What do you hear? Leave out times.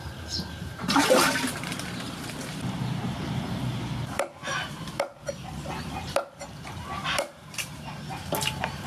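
Cleaver chopping chicken feet on a wooden chopping board.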